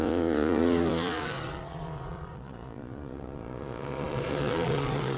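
Racing motorcycles passing close by at speed, one after another. The first goes past about a second in, its engine pitch dropping as it recedes; the second comes past near the end.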